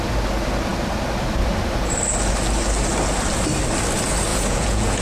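Mutton pieces frying in masala in a kadhai: a steady sizzle, with a few light scrapes of a spatula against the pan.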